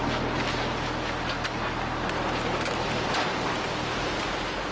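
Fishing trawler's engine running with a steady low hum, under wind and sea noise, with a few light clicks and knocks.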